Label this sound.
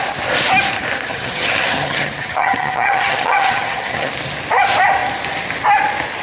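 dog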